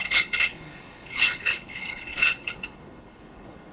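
Small metal pieces jingling and clinking in three short bursts about a second apart, with a bright ringing tone.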